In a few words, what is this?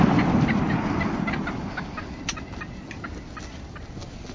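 shotgun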